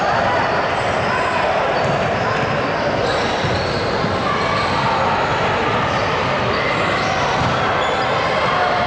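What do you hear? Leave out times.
Basketball being played in a large gymnasium: indistinct voices of players and spectators echoing in the hall, with a ball bouncing on the hardwood floor.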